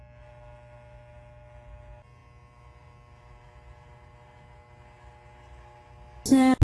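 Corded electric hair clipper buzzing steadily as it cuts hair close to the scalp. About six and a half seconds in, the short, much louder TikTok end-screen sound cuts in over it.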